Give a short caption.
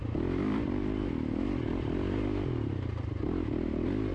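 Yamaha YZ450FX dirt bike's 450 cc four-stroke single-cylinder engine under way on a rough trail, its revs rising and falling continually as the throttle is worked.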